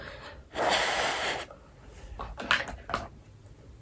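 A person blowing on a glued false eyelash so the lash glue dries: a soft breath at the start, then one long, louder blow lasting about a second, beginning just under a second in.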